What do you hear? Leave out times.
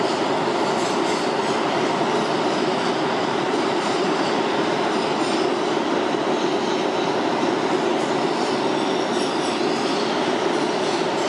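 R46 subway train pulling out of an underground station and running off down the tunnel: a loud, steady rumble of wheels on rail.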